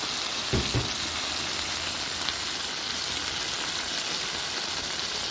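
Barbecue-sauced pork butt steaks sizzling steadily in fat and grease on a hot Blackstone flat-top griddle. There is a brief low bump about half a second in.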